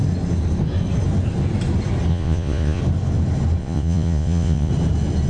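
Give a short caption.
Tram heard from inside the passenger cabin while running along street track: a steady loud rumble of wheels on rails and running gear, with a faint high whine over it.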